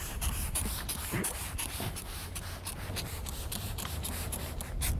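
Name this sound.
spray bottle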